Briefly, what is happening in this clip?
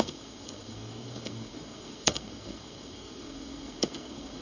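Slow typing on a MacBook Pro laptop keyboard.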